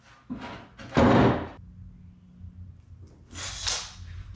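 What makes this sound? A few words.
wooden board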